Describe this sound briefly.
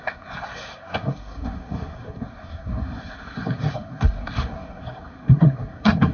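Knocks and rattles on a small boat as a wrasse is played and netted.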